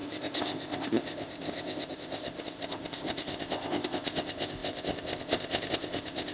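A flat-blade screwdriver scraping coolant-corrosion deposits off the deck face of a Honda DOHC cylinder head. Faint, quick scratching strokes grow denser in the second half, with one brief louder scrape about a second in.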